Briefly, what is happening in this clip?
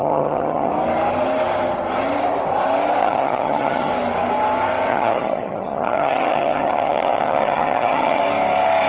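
Pickup truck engine revving up and down over and over as the truck drifts in circles.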